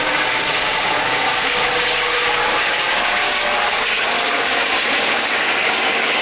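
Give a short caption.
Air ambulance helicopter, a light twin-turbine type with a shrouded fenestron tail rotor, lifting off close by and climbing away.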